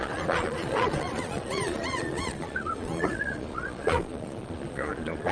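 A dog whimpering and yipping: a quick run of short, high, rising-and-falling cries about one and a half seconds in, and a few more scattered cries after, over background crowd noise.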